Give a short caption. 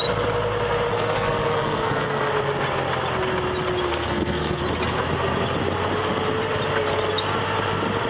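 Centurion tank's Rolls-Royce Meteor V12 engine running as the tank drives by on its tracks.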